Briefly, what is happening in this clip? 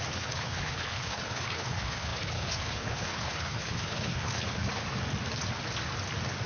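Steady rain falling: an even hiss with a low rumble underneath and many small, sharp ticks of single drops striking.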